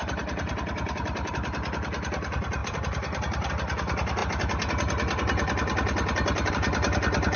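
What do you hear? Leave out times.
Snowmobile engine fitted in a golf cart idling warm with a steady, fast firing rhythm, a vacuum line left disconnected.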